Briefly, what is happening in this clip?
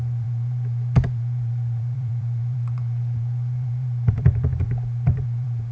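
Computer keyboard typing: short bursts of keystrokes early on.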